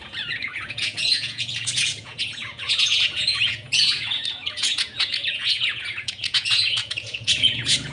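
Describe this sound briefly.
A flock of budgerigars chattering continuously, a dense mix of warbling chirps and harsher squawks.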